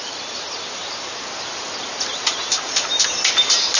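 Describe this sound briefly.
Outdoor ambience fading in from silence: a few short falling bird chirps over a steady high hiss.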